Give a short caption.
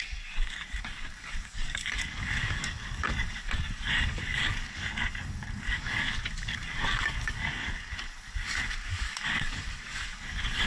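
Quad ATV moving along a bumpy dirt trail: a steady low rumble with frequent short knocks and rattles.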